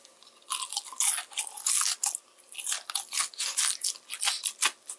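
Biting into and chewing a piece of freshly deep-fried chicken: a run of irregular crisp crunches starting about a second in, the sound of a well-fried, crispy coating.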